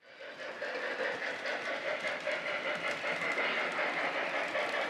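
Lionel O-scale model train running on the layout's track: a steady rolling rumble of wheels on rail that fades in and grows slightly louder as the train approaches.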